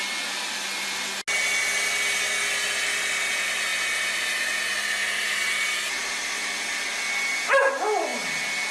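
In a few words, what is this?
husky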